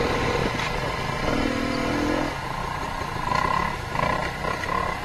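Enduro motorcycle engines running at low revs as the bikes creep along, with a brief rev about two seconds in.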